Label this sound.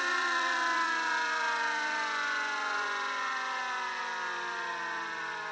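siren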